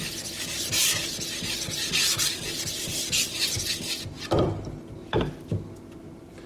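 A coarse block rubbed back and forth across the wet face of a 1000-grit Chosera water stone, a gritty scraping in repeated strokes. About halfway through the rubbing stops with two sharp knocks a little under a second apart and a smaller one just after.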